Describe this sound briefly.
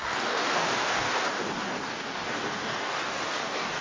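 Fast mountain river rushing over rocks: a steady, even rush of water.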